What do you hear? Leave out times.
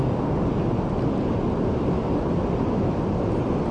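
Steady low rush of river water spilling over a low-head dam.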